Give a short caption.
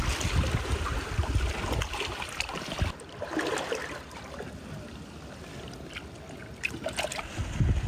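Shallow seawater sloshing and trickling among rocks in a tide pool.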